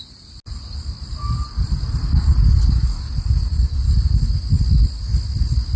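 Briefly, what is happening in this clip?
Steady high-pitched insect drone in a summer backyard.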